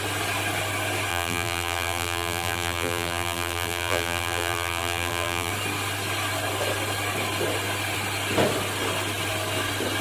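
Automatic double-side self-adhesive bottle labeling machine running: a steady mechanical whir with a constant low hum from its motors and conveyor, and a light knock about three and a half seconds in and another near the end.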